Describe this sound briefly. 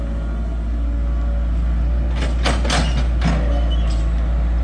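Excavator's diesel engine running steadily with a deep hum, with a few sharp knocks and clanks from the machine working.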